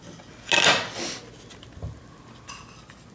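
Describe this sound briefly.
Hard plastic and metal clicking and clattering as the opened radar detector housing, its cover and a screwdriver are handled and set on a wooden table.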